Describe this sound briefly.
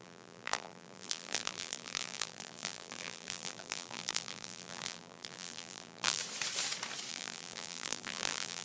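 Packaging crinkling and rustling in irregular bursts as hands unpack a toy airport set, with now and then a tearing sound.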